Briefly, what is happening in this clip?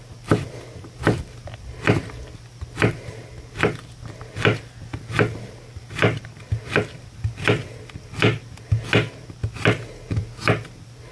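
Böker Outdoor Cuisine III santoku knife chopping zucchini on a wooden cutting board: a sharp knock each time the blade cuts through and meets the board. After a single chop and a short pause.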